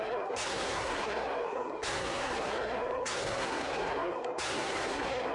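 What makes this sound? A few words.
shotgun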